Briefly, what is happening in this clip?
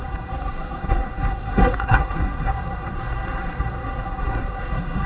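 A car driving over a rough road, heard from inside the cabin as a low steady rumble.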